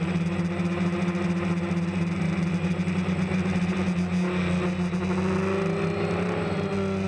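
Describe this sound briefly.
DJI Phantom quadcopter's motors and propellers buzzing steadily, heard up close from the camera mounted on the drone, the whine rising and falling in pitch a few times as the motors adjust speed in flight.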